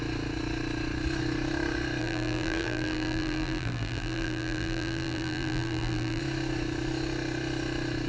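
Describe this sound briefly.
Yamaha XT 225's single-cylinder four-stroke engine running while the bike is ridden at a steady pace.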